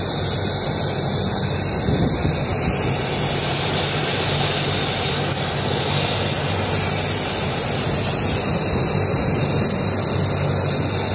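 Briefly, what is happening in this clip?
Helicopter on the ground with its engine and rotor running, a loud, steady noise that does not let up.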